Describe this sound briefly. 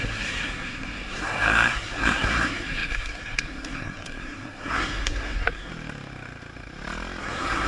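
Dirt bike engine being ridden hard, revving up and falling back again and again through the gears, with rattles and clatter from the bike.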